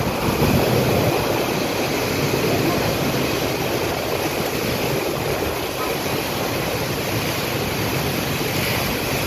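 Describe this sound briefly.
Heavy rain falling, a steady rushing noise.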